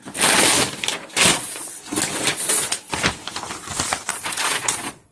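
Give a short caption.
Brown kraft packing paper crinkling and rustling as hands pull it out of a cardboard box, with small knocks of the cardboard.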